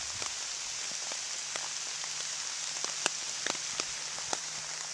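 Rain falling in the woods: a steady hiss with scattered sharper ticks of single drops.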